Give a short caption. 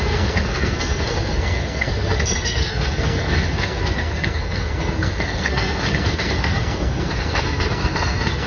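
Freight cars (covered hoppers, boxcars and tank cars) rolling past on steel wheels: a steady rumble with the clickety-clack of wheels over the rails.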